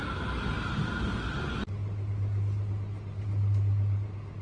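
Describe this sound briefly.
A tram passing close by, with a steady whine over the noise of the street.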